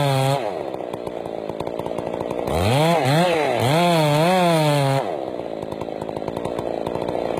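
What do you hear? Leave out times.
Two-stroke chainsaw at full throttle cutting into a large tree trunk, its engine pitch sagging and recovering again and again as the chain bogs in the wood.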